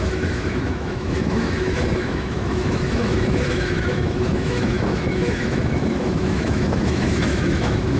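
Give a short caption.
Union Pacific freight train's locomotive horn blowing for a grade crossing in three blasts.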